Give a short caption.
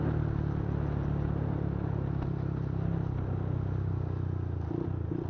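Motorcycle engine running under way, heard close up from a camera on the bike.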